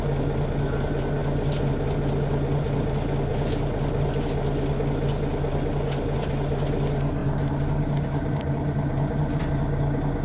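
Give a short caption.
Mercedes-Benz Citaro city bus engine idling with a steady low hum.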